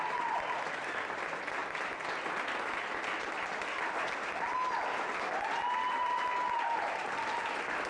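Audience applauding, a steady patter of many hands clapping. High, drawn-out cheering shouts ring over it at the very start and again from about four and a half to seven and a half seconds in.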